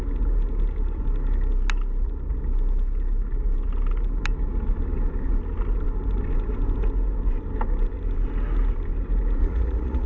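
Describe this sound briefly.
Steady low rumble of wind buffeting and road vibration on an action camera riding on a moving bicycle, with a few sharp clicks.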